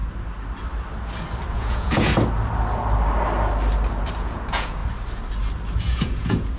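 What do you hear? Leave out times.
Wooden boards being handled and set down on a workbench: a few sharp wooden knocks.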